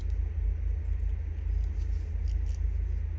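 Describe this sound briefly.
Steady low background rumble.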